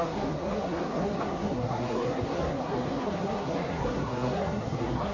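A crowd of people talking, over a loud, steady rushing roar.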